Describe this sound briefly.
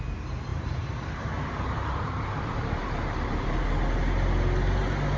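Road traffic noise.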